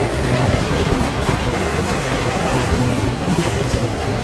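Double-stack container train's well cars rolling past at close range: a steady rumble of steel wheels on the rails, with a few faint clicks.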